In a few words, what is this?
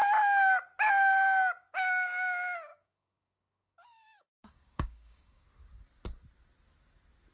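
dog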